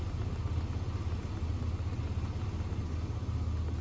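A 1999 GMC Jimmy's 4.3-litre V6 engine idling steadily, warmed up, a constant low hum with no revving.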